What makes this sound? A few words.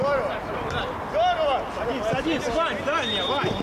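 shouting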